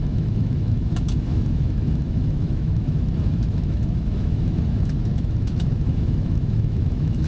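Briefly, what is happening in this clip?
Steady low rumble of cabin noise inside a Boeing 777-300ER in flight: airflow over the fuselage and its GE90 turbofan engines, unchanging in level. A few faint ticks sound here and there.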